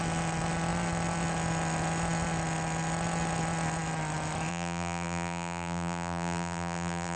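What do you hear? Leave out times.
Small nitro (glow-fuel) two-stroke engine of an FW06 RC car idling steadily while its carburettor idle is being adjusted with a screwdriver. The engine is freshly started and not yet broken in.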